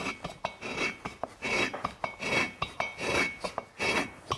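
Hand-turned tungsten valve seat cutter scraping metal from a very hard, stellite-like 45-degree inlet valve seat: rasping, clinking strokes about one every three-quarters of a second, with sharp clicks. It is truing up the seat for a new valve.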